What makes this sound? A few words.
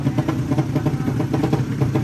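motorcycle engine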